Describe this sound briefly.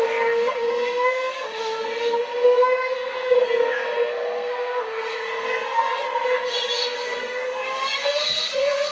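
2011 Formula One cars' 2.4-litre V8 engines running at high revs on track, a continuous high-pitched wail whose pitch slides down and back up a couple of times as the cars brake and accelerate.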